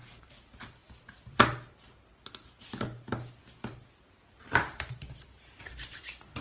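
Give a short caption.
A MoYu Aosu GTS2 M 4x4 speedcube being turned by hand to scramble it.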